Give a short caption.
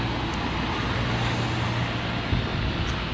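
City street traffic.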